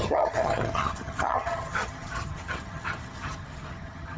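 Rottweiler barking: several loud barks in the first second and a half, then fainter, softer calls that die away.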